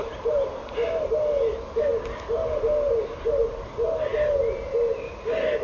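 Pigeons cooing in a steady run of short falling notes, two or three a second, with a few faint higher chirps from small birds.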